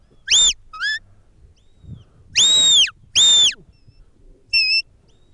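Sheepdog handler's whistle commands to a working sheepdog. Three quick rising whistles come first, then about two and three seconds in two longer held notes that drop at the end, and a short lower note near the end.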